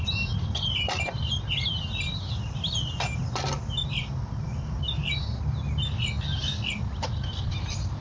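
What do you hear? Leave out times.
Small songbirds chirping and trilling over and over.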